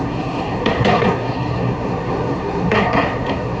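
A spatula clinking and scraping against a small glass prep bowl as tahini is scraped out into a food processor: a few brief clinks about a second in and again near three seconds, over quiet room tone.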